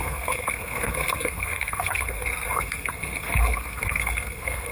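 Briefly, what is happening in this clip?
Water splashing and lapping against the bow of a plastic kayak as it is paddled along, with a steady low rumble of wind on the microphone and a few dull thumps.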